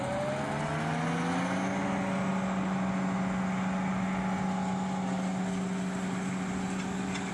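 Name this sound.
forage harvester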